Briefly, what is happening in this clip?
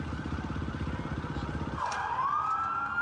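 Police sirens.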